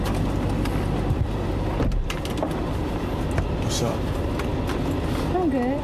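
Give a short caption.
A steady rush of car cabin noise: a Lamborghini Urus running, with its air conditioning blowing hard and a low hum underneath.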